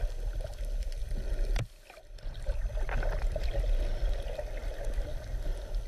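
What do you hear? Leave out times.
Muffled underwater rumble and water noise picked up by an action camera inside its waterproof housing, with scattered sharp clicks or knocks.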